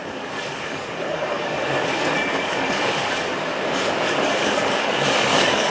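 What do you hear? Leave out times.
Container freight train wagons rolling past, with wheels clattering over the rail joints and a thin high wheel squeal.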